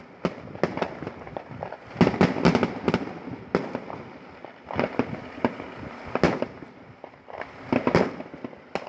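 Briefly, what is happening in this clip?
Fireworks going off in many places at once: a dense, overlapping stream of bangs, pops and crackling, some louder than others.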